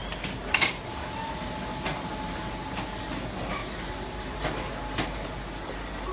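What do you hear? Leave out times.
Interior of a Sydney Trains Tangara electric train carriage: steady rumble of the car running, with a steady whine held for most of the time.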